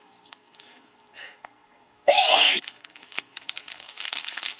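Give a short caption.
Plastic wrapper of an individually packed sweet potato chinsuko biscuit crinkling in the fingers, in short scattered rustles.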